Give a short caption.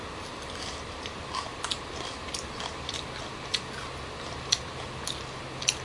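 A young green tamarind pod being bitten and chewed up close.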